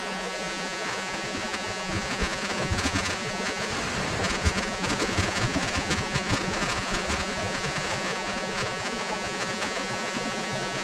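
e-volo Volocopter electric multicopter hovering, its eighteen rotors making a steady, dense whooshing rush. A gusty low rumble joins from about two seconds in.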